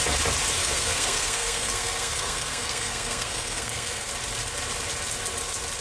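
Lentil batter frying in hot oil in a nonstick pan: a steady sizzle that eases a little, while a silicone spatula spreads the patty flat, with a few faint clicks.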